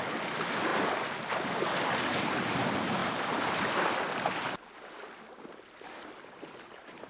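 Water splashing and sloshing as two people in waders wade out through shallow lake water, over wind and small waves. About four and a half seconds in it cuts off suddenly to a much quieter lakeshore with faint lapping water and light wind.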